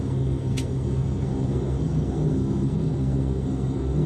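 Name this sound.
engine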